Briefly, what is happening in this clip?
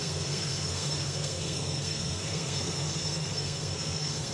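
Air Tractor 402B's Pratt & Whitney PT6A turboprop running steadily on the ground, heard from inside the cockpit.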